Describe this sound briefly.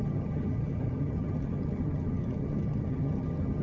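Jet airliner cabin noise on descent to land: a steady, loud rumble of the engines and rushing air, with a thin, steady high tone running through it.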